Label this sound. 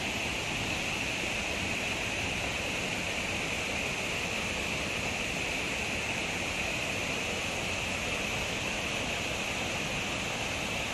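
river cascade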